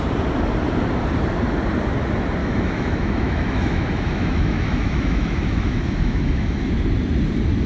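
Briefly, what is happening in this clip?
Heavy surf breaking, heard as a steady low roar with wind rumbling on the microphone.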